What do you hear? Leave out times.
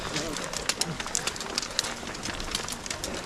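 Trekking-pole tips clicking on stony ground and footsteps of a crowd of trail runners hiking uphill, with background chatter among them.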